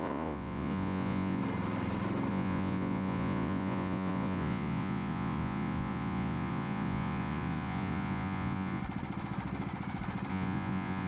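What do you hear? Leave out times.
Jono & Johno 7HP four-stroke engine running steadily at roughly 1700 to 2400 rpm.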